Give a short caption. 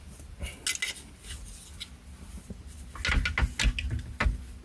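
Sharp clicks and knocks of a black plastic headrest bracket being handled and pressed on the seat's metal headrest posts, coming in irregular clusters.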